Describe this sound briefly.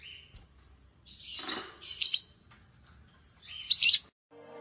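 Lovebirds chirping: irregular bursts of high-pitched chirps and squeaks with short pauses between them.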